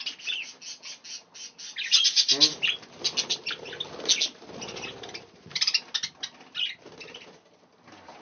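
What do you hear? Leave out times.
Budgerigars fluttering their wings in irregular bursts, with short high chirps in between.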